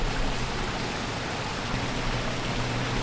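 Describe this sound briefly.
Steady rushing and splashing of circulating water in a koi pond.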